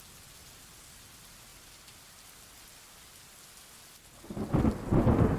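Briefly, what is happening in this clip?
Thunderstorm recording: steady rain with thunder.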